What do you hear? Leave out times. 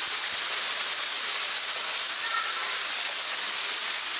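Water rushing and splashing steadily down a water slide, heard close up as a rider slides through it.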